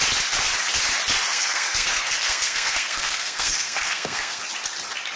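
Audience applauding, dense clapping that eases off slightly toward the end.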